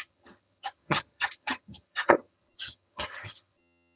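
A run of faint, short clicks and taps at an uneven pace, about a dozen in three and a half seconds, stopping shortly before the end.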